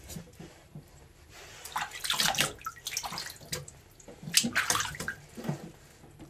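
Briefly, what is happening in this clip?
Single-bevel sashimi knife drawn across a wet whetstone, faint scraping strokes of steel on stone.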